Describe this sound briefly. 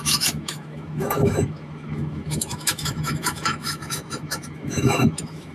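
Flat steel blade scraping old residue off the rim of a speaker's frame in irregular rasping strokes, over a low steady hum.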